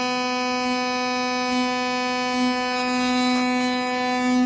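Philips Sonicare Prestige electric toothbrush handle running with no brush head fitted: its sonic drive gives a steady buzzing hum at one pitch, swelling slightly now and then, and the repaired unit is working. It switches off abruptly just before the end.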